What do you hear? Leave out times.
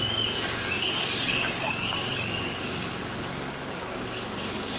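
Animal calls in the forest canopy.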